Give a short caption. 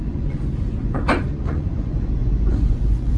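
Low, steady rumble of a KTX-Eum electric train slowing into a station, heard from the door vestibule.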